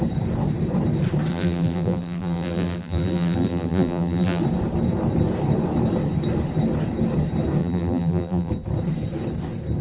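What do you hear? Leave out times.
Granite pestle grinding a dry mix of seaweed, angelica seeds and salt against a granite mortar.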